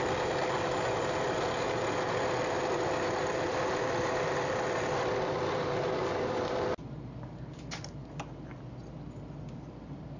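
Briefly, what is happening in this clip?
Milling machine running with an end mill cutting a metal block held in a vise.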